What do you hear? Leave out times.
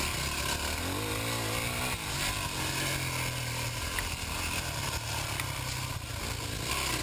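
Dirt bike engine running under way on a trail, its revs rising and falling with the throttle, with noise from wind and the bike over rough ground.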